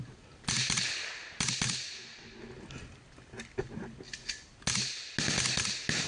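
Small-arms gunfire, echoing: two quick pairs of loud shots, a few fainter scattered shots, then a rapid string of about six shots near the end.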